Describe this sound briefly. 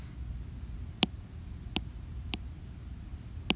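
Sharp taps on an iPad touchscreen as menu options are selected: about seven single clicks, unevenly spaced, over a low steady hum.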